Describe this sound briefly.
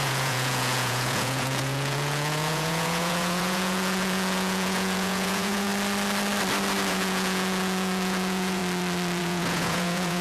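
A 600 cc inline-four sports bike's engine running at road speed, its pitch climbing and easing with the throttle, under heavy wind rush on the microphone.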